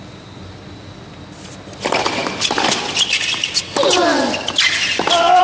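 Tennis point on a hard court: after a couple of quiet seconds, sharp racket strikes and ball bounces come every half second or so, along with the quick squeaks of tennis shoes sliding on the court surface.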